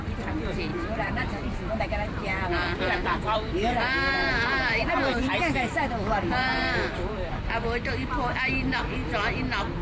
Bihu Park, Taipei City - Chat between elderly
Sitting in the park, Chat between elderly
Binaural recordings